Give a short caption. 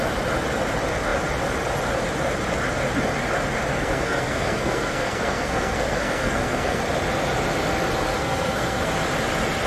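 Steady background din with no distinct events, a continuous even rumble and murmur that stays at the same level throughout.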